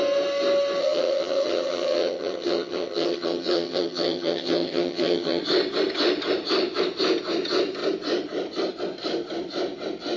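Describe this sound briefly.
Recorded steam sounds from the ESU LokSound 5L DCC sound decoders, played through the speakers in an LGB 2015D garden-scale model locomotive and its tender: a held steam whistle that dips in pitch.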